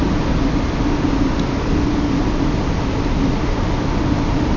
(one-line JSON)
{"title": "Puerto Yartou, Región de Magallanes y de la Antártica Chilena, Chile - storm log - puerto yartou breeze", "date": "2019-03-12 11:09:00", "description": "Light breeze at Poerto Yartou shore, wind SW 2 km/h.\nThe son of Swiss immigrants, Alberto Baeriswyl Pittet was founding in 1908 the first timber venture in this area: the Puerto Yartou factory.", "latitude": "-53.89", "longitude": "-70.14", "altitude": "7", "timezone": "America/Punta_Arenas"}